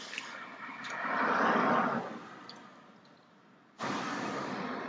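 A vehicle passes by outside, its noise swelling and fading about a second in, with a few light clicks. About four seconds in, steady traffic noise starts abruptly.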